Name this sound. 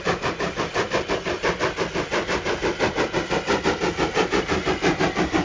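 steam locomotive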